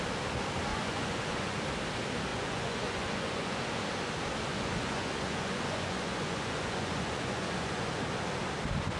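Steady, even wash of breaking surf. Near the end, wind buffets the microphone in low gusts.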